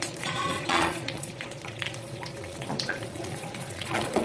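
Bay leaves and kasuri methi (dried fenugreek leaves) frying gently in hot ghee in a small tempering pan, with scattered small crackles and a spatula scraping and knocking against the pan. The knock is loudest, about a second in.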